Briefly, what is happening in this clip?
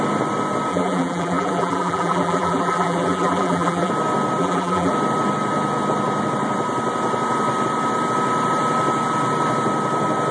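Helicopter in flight, heard from on board: steady engine and rotor noise with a constant high whine over it.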